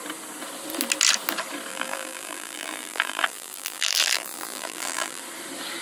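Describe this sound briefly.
A paintbrush and oil pastel scrubbing on paper in short scratchy strokes, about six of them spread out.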